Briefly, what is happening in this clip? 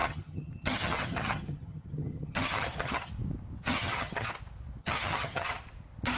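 Spring-powered foam dart blaster with Jet Blaster Omega LS metal internals in an Xzeus 2 (Nerf Longshot-style) shell, being primed and fired shot after shot.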